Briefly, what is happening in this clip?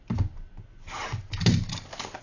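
A trading-card pack wrapper being torn open and crinkled.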